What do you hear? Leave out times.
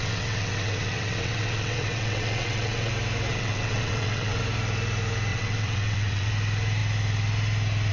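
A few small clicks at the ignition.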